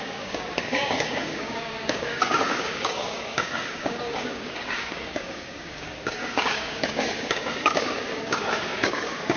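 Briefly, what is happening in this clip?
Pickleball paddles striking the hard plastic ball: sharp pops at irregular intervals, coming from several courts at once and echoing in a large indoor hall, over a steady murmur of voices.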